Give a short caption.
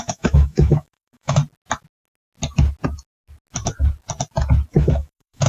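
Computer mouse clicks and keyboard key presses in quick, irregular runs with short pauses between.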